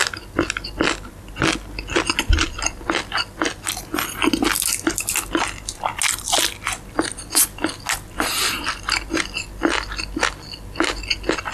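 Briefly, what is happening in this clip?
A person chewing and crunching crispy fried chicken, with many irregular sharp crunches of the fried coating as it is bitten and chewed.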